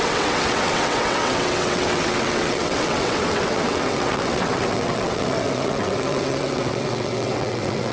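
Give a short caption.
Suzuki SV650's V-twin engine heard from on board at track speed, climbing in pitch through the gears with short drops at each shift, falling away and picking up again through the corners, over a steady wind rush.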